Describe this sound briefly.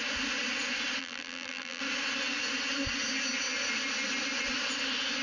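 Honeybee swarm buzzing: a steady drone of many bees flying around a swarm cluster hanging from a branch, with a few soft low bumps.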